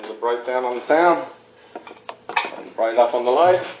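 A man's voice in two short wordless phrases, the pitch arching up and down, with a sharp click between them.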